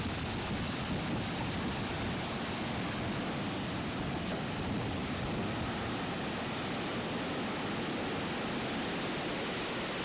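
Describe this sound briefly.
Strong storm wind blowing across the microphone: a loud, steady rushing noise with no let-up.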